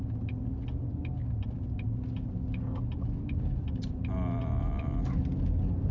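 Car cabin noise from the engine and tyres on the road, with a turn signal clicking about twice a second. About four seconds in, a pitched tone sounds for about a second.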